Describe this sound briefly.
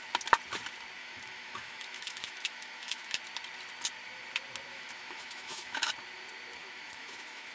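Lipstick tubes clicking and tapping against each other and against a plastic grid drawer organizer as they are picked up and slotted into its cells: a dense, quick run of light clicks.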